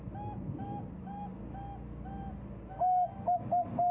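Zebra dove (perkutut, Bangkok strain) singing. A run of short cooing notes slows and fades, then about three seconds in a much louder coo comes, followed by three quick notes and the start of a long held note.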